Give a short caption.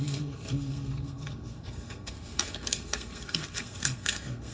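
Paper or plastic parts packaging crinkling and rustling in the hands.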